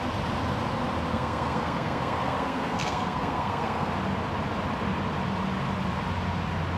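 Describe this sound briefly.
Steady traffic noise: a continuous hum and rush of vehicles, with a couple of faint brief ticks.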